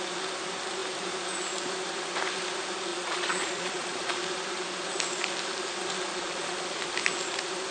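Steady hum of many bees and other insects foraging in the blossoms of flowering lime (linden) trees overhead. Faint short high whistles and ticks sound now and then above it.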